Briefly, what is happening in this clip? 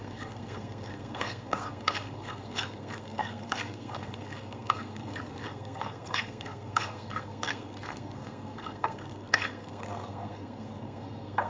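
A metal utensil stirring seasoning in a pan, clinking against it at irregular moments, with a light sizzle of hot oil.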